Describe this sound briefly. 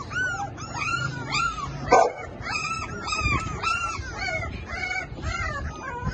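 Labrador retriever puppies whimpering and yelping.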